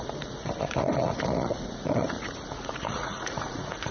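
Pug chewing a crunchy treat, in irregular bursts of munching.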